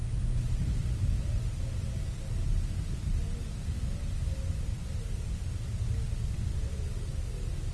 inside church ... outside approaching thunderstorm ... open lavalier mics on T bar on mini tripod ... background noise ...